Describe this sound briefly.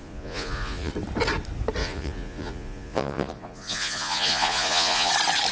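Tap water running into a stainless steel colander as raw diced meat is rinsed by hand.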